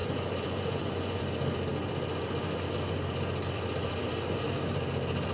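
Toshiba microwave oven running at 600 W, a steady hum in the last seconds of its cooking cycle.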